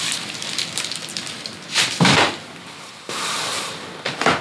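Plastic air-cushion packing rustling as it is pushed aside, then a cardboard product box set down with a sharp thud about two seconds in, and a lighter knock near the end.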